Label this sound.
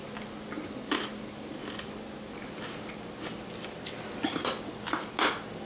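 clicks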